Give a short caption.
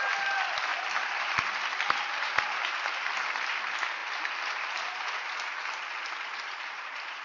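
Large seated audience applauding steadily, with a few short calls over the clapping.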